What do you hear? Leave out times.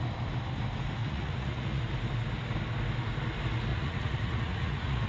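Car engine idling and running at low speed, its low, steady note growing slowly louder as the car comes closer.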